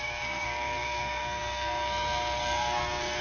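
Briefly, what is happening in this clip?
A corded electric hair clipper running with a steady buzz as it is drawn through long hair, with a few short clicks along the way.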